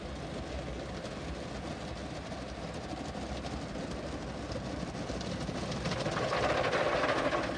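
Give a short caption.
Automatic car wash heard from inside the car.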